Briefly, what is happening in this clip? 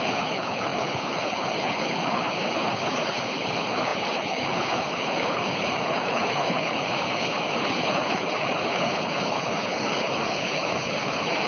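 A river in flood after heavy rain, its swollen muddy water rushing past in a steady, continuous noise.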